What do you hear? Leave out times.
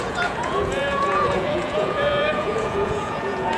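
Several men's voices shouting and calling out at a baseball game, overlapping one another with some calls held long.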